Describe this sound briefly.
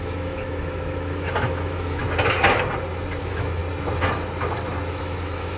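Komatsu PC200 hydraulic excavator's diesel engine running steadily under load, with sharp cracks and knocks now and then as the bucket tears through brush.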